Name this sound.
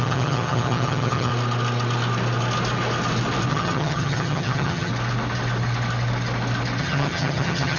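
drill press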